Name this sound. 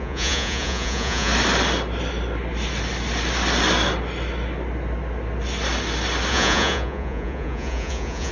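breath blowing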